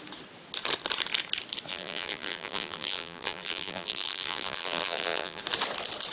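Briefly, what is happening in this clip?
Foil sachet of Panini trading cards being torn open and crinkled by hand.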